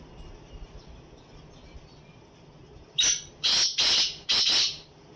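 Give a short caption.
Black francolin calling.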